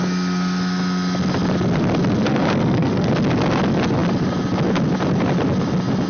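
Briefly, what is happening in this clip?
Small boat's outboard motor running steadily at speed, a constant engine drone.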